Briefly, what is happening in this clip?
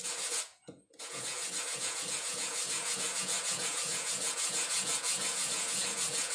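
A small block of sono kembang (angsana) wood rubbed by hand back and forth on a sheet of sandpaper: a dry scratchy sanding sound in rapid strokes. It stops briefly several times as the hand pauses.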